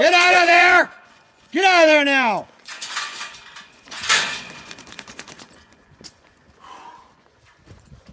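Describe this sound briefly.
Range cattle mooing and bawling.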